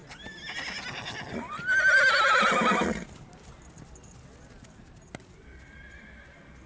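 A horse whinnying: one loud neigh that rises in pitch and then wavers with a shaky tremble, lasting about two and a half seconds.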